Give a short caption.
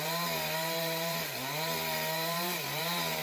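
Powered wood saw cutting, its motor note dipping over and over as the blade loads up in the wood.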